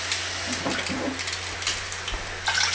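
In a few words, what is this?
pouring water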